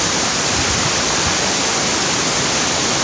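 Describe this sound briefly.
Waterfall.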